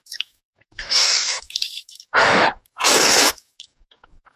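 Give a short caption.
Close-miked slurping and chewing of sauce-coated noodles.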